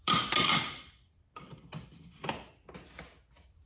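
Engine oil filler cap on a Porsche GT4 being screwed down and clicking as it seats, a quick cluster of sharp clicks about a third of a second in, followed by a few lighter scattered knocks as the cap area is handled.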